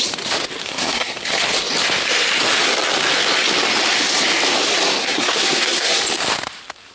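Dense crackling and crunching handling noise, many small clicks close together, building about a second in and dropping away shortly before the end, with one short burst just after.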